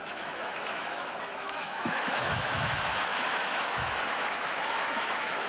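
Large banquet audience applauding and laughing, the applause swelling about two seconds in and holding steady.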